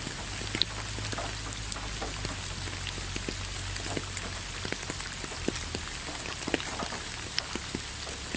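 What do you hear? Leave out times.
Steady rain falling: an even hiss with many scattered drops tapping, and a few single drops louder than the rest.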